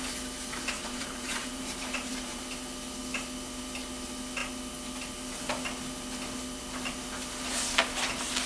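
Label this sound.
ticking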